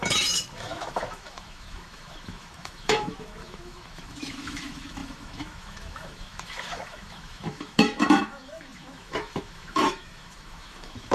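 Dishes and cutlery clinking in a series of sharp, scattered knocks, with brief bits of voices between them.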